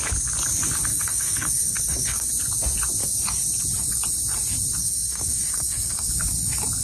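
Cat licking a Churu lickable treat from a small bowl: a quick run of small wet tongue clicks, several a second, over a steady high hiss.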